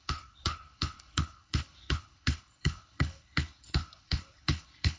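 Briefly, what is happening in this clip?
A hatchet's poll hammering a stake into the ground for a tarp guyline: a few scattered knocks.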